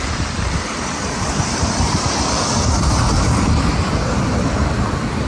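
Wind buffeting the microphone over outdoor street ambience, with a broad hiss that swells and fades around the middle.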